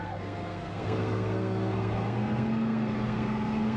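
Outboard motor of a fishing boat running at speed over open water, a steady low engine drone with rushing spray from the wake. It gets louder about a second in and rises slightly in pitch a little after two seconds. A brief high wail fades out in the first half-second.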